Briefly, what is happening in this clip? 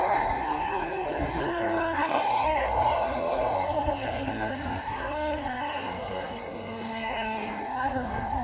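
Federal Signal 2T22 dual-tone electromechanical siren sounding the noon blast.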